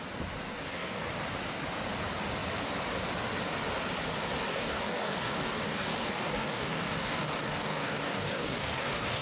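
Small mountain waterfall rushing steadily into a rocky pool, its sound growing gradually louder.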